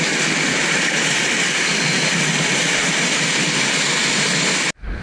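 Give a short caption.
Rushing whitewater of a muddy river at high winter flow, heard from a kayak moving downstream, with irregular splashes of paddle strokes and the hull in the waves.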